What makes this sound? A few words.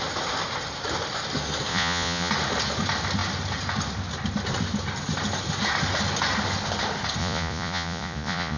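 crane engine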